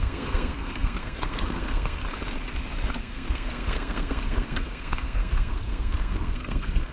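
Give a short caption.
Mountain bike riding down a loose dirt trail: wind buffeting the microphone, with tyres crunching and the bike clattering and clicking over bumps.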